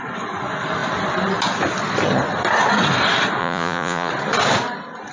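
Metal tongs and a small steel pan knocking and scraping on the deck of an open commercial deck oven, a few sharp clinks over a steady rushing noise.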